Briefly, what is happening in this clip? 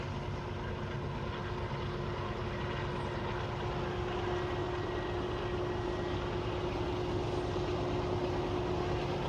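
Diesel-electric freight locomotives approaching at the head of a train of grain wagons. The engines run with a steady hum and grow gradually louder as the train draws near.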